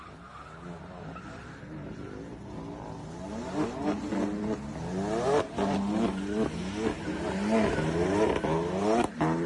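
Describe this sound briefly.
A car engine revving up and falling back over and over as the car drifts in circles on wet pavement, heard from some distance.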